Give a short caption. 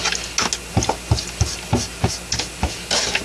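Kitchen knife cutting squid fillets on a plastic cutting board.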